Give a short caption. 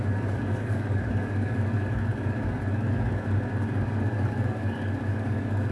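A steady mechanical hum with a thin high whine running through it, and a couple of faint clicks.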